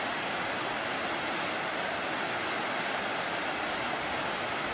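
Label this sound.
waterfall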